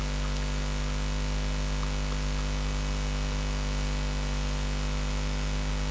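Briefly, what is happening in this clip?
Steady electrical mains hum with its stack of overtones, carried on the recording.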